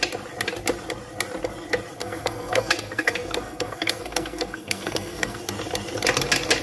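Electric stand mixer running with a dough hook, kneading bread dough in a stainless steel bowl. A steady motor hum runs under rapid, irregular clicking and knocking.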